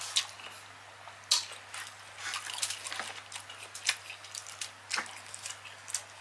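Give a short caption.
Close-miked wet eating sounds.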